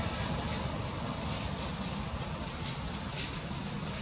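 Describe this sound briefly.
Insects outdoors keeping up a loud, steady, high-pitched drone.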